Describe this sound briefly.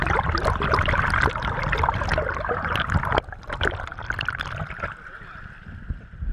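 Stream water rushing and gurgling loud and close around a camera held under the surface, full of small clicks and splashes.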